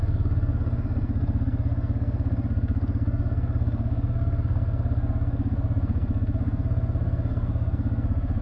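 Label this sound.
ATV engine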